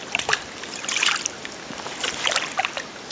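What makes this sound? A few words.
water splashing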